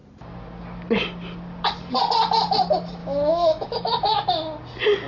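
Baby laughing in a run of short, high bursts, starting about a second in and going on nearly to the end.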